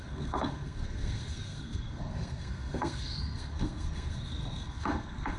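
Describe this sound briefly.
Wooden rolling pin rolling back and forth over naan dough on a wooden board: a low steady rumble with about nine sharp wooden knocks at uneven intervals as the pin strikes the board.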